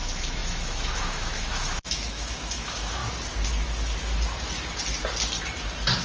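Steady rain, a faint even hiss, with a couple of soft ticks near the end.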